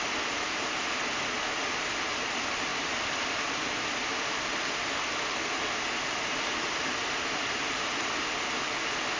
Barrage de Thurins - haut
Barrage de Thurins
en haut du barrage
Thurins, France, November 2010